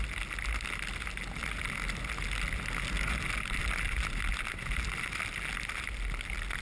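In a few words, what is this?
skis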